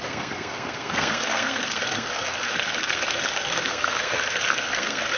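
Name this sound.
running water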